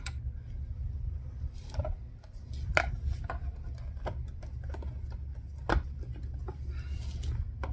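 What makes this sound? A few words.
screwdriver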